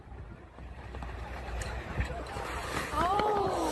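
Spectator yelling out over a firefighters' hose-drag race, one long shout that rises and then falls in pitch, starting about three seconds in, over steady outdoor rumble and wind on a phone microphone.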